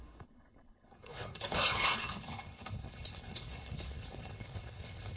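A metal utensil scraping and stirring in a pan of elk heart cooking on a camp stove, with a few sharp clinks about three to three and a half seconds in, over a steady hiss.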